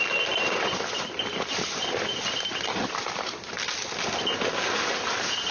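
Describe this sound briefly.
Rustling and crackling of scrub and twigs as someone pushes through undergrowth on foot. A hunting dog's collar bell rings on and off as a high steady tone, in short stretches throughout.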